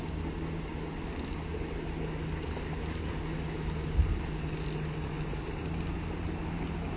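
Steady low hum of a boat motor, with a fishing reel clicking in several short bursts as a sea-run cutthroat trout is played on the line. There is one brief thump a little past halfway.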